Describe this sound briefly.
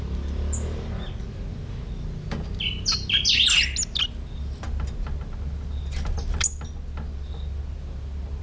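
Caged picahueso (southern yellow grosbeak) singing.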